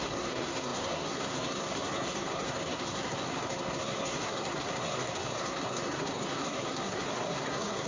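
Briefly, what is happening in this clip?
A small engine running steadily at an unchanging speed, with an even, rattling mechanical chatter.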